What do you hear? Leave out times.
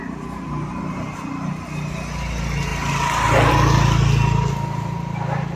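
A motor vehicle passing close by.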